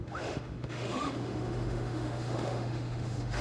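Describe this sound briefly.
Traxxas Rustler 2WD RC truck with a brushed motor on an XL5 speed control driving over asphalt in short throttle bursts.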